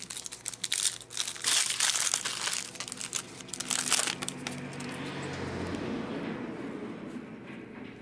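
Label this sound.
card pack wrapper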